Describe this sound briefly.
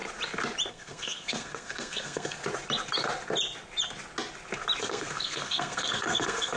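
A brood of day-old chicks peeping: a constant stream of short, high, falling peeps from many birds at once.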